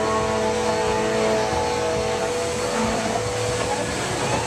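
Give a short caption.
Vacuum cleaner running steadily: an even, loud motor noise with a steady whine on top.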